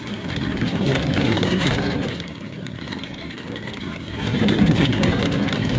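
Large fire crackling and rushing, swelling up about one and a half seconds in and again about four and a half seconds in.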